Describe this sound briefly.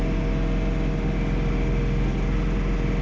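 John Deere 3046R compact tractor's three-cylinder diesel engine running steadily.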